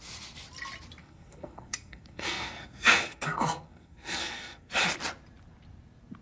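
A man sobbing: a few loud, ragged gasping breaths and sniffs in the middle, one of them breaking into a falling whimper.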